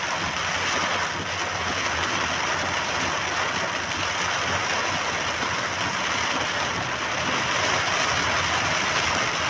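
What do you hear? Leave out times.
Rain on a moving car's roof and windscreen, with tyre and engine noise, heard from inside the car as a steady hiss.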